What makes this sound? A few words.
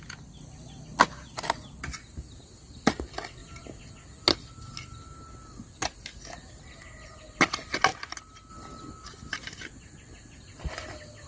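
knocks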